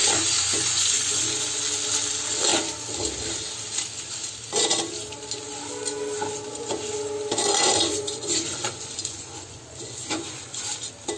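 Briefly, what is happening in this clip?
A metal spoon stirring soaked rice and urad dal in a clay pot, with scattered scrapes and knocks against the pot and the rustle of grains.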